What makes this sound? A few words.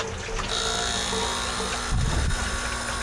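compressor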